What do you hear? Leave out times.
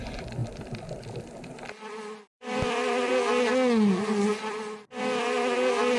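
A run of different animal sounds, one after another. First a loud rushing noise fades away.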